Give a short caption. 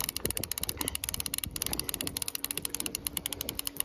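Fishing reel clicking rapidly and evenly as it is cranked, winding a hooked fish up from deep water on a bent rod.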